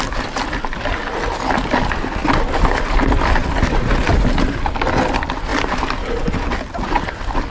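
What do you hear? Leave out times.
Cannondale Scalpel Carbon 2 mountain bike riding over rough, rocky singletrack: tyres crunching over loose ground with a constant clatter of irregular knocks and rattles from the bike.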